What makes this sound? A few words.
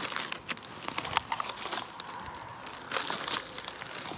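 plastic bag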